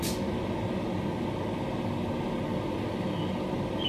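Queensland Rail electric multiple unit carriage running, heard from inside: a steady rumble of wheels and electric traction with a faint hum. There is a brief hiss about a quarter second in and a thin high tone near the end.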